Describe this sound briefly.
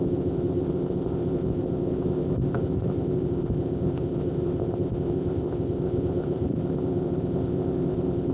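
Steady low mechanical hum, typical of an aquarium pump or filter.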